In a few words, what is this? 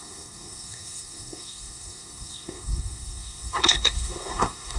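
object handling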